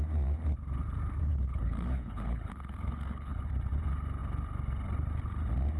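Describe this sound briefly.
Dirt bike engine running hard, revving up and down as it is ridden fast over a sandy off-road track, with heavy wind rumble on the microphone.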